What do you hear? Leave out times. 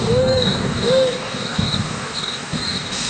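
Nature ambience.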